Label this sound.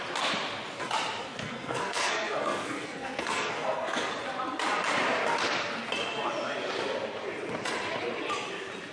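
badminton racket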